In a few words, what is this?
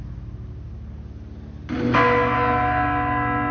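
bell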